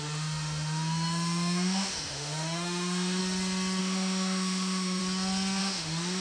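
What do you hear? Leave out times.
Two-stroke petrol chainsaw running at high throttle as it cuts through a large log.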